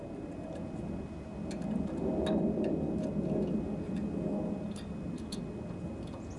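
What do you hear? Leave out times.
Wind rumbling on the microphone, rising and falling in two swells, with a few faint small clicks as a lawn-engine carburetor is slid onto its intake studs and its linkage rods are hooked up.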